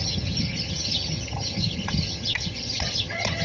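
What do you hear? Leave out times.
Wooden pestle pounding lemongrass, turmeric and fingerroot in a stone mortar.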